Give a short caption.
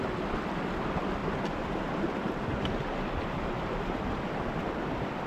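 Running water rushing steadily.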